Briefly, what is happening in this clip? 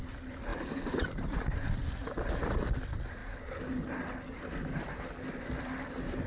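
Mountain bike ridden over a wet, muddy dirt trail.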